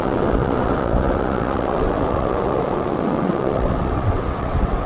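Steady rushing of ocean surf breaking on the beach, mixed with wind buffeting the microphone in an uneven low rumble.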